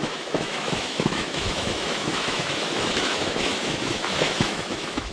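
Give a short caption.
Sled sliding down a snowy slope: a steady hiss of snow scraping under it, with many small crunches and knocks as it runs over lumpy snow and twigs.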